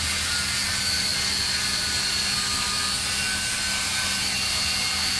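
Angle grinder with a thin 0.8 mm slitting disc cutting through a steel bar, running steadily with a constant high whine.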